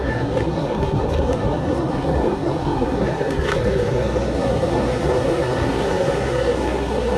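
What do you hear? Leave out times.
Fan-forced rocket stove burning hard: a small 12-volt fan blows air into the steel feed tube, making a steady rushing fire noise with faint steady whining tones from the fan and a few small ticks.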